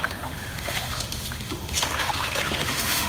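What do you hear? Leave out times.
Water splashing and trickling around a plastic kayak's hull as it moves across the lake.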